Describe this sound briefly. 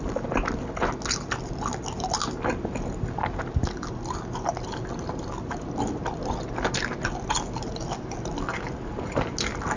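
Close-miked chewing of mozzarella-filled rice cakes (cheese tteok): many short, irregular mouth clicks.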